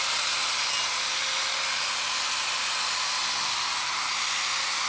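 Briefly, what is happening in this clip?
Angle grinder with a masonry blade cutting into stabilized compressed earth block, running steadily with a high motor whine over grinding noise.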